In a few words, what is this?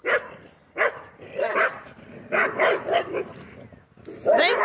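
dog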